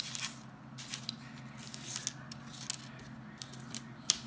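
Small wooden game tiles clicking against each other and against a wooden tabletop as they are set down and shuffled out, in scattered light clicks with one sharper click about four seconds in.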